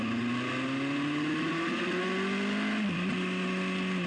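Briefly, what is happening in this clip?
Sport motorcycle engine pulling hard through the gears.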